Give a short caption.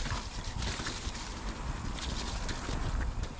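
Wind rushing over a GoPro microphone and the tyres of a YT mountain bike rolling fast down a muddy dirt trail, with frequent short rattles and knocks from the bike over bumps and roots.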